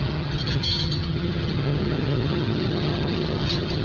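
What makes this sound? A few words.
knife chopping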